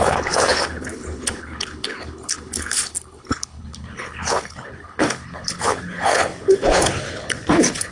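Two people eating puris dipped in curry at speed: close chewing and biting, with irregular small crunches, lip smacks and clicks.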